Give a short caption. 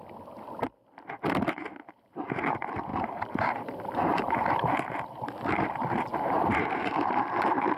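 Muffled sloshing and gurgling of shallow seawater recorded under water, full of irregular crackles and clicks.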